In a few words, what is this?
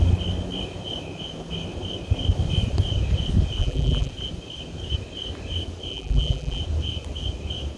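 cricket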